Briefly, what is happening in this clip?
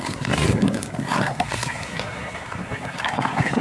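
Muffled, uneven underwater water noise, sloshing and gurgling, picked up by a phone held below the surface, with irregular knocks scattered through it.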